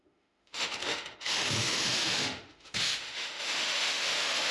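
Old glued-down floor covering being ripped and scraped up: a harsh tearing noise in long pulls, starting under a second in, breaking off briefly, then starting again suddenly about three seconds in.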